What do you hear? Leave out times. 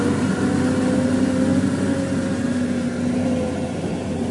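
Volvo EW205D wheeled excavator's diesel engine running under load as the machine climbs a gravel slope.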